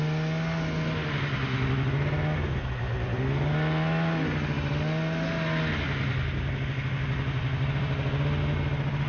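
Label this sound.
snowmobile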